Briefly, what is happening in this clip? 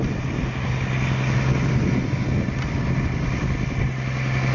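A 1990 Peterbilt dump truck's Caterpillar six-cylinder turbo diesel engine running at a steady speed, with a steady low drone.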